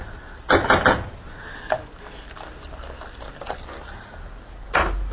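Kitchenware clinking as hot water is handled at the stove: a quick run of clinks about half a second in, another single clink a little later, and one more sharp clink near the end, over a faint low hum.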